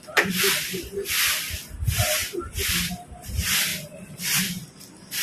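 Broom sweeping dust across a concrete yard: steady rhythmic swishes, a stroke a little under once a second.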